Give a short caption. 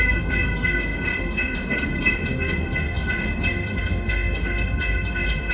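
Freight cars of a slow-moving train rolling past close by, their wheels giving a continuous low rumble. Over it runs a steady, unchanging high ringing tone of several pitches.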